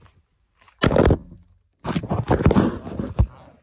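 Handling noise: rustling and a few knocks close to the microphone as the phone recording is picked up and moved.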